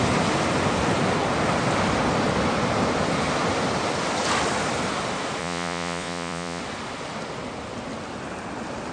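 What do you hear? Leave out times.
Ocean surf: waves breaking and washing up the shore, a rushing noise that rises and falls back in three long swells.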